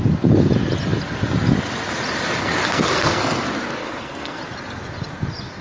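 A vehicle passing along the street: a broad rushing sound that swells to its loudest about halfway through, then fades away. Muffled low thumps come in the first two seconds.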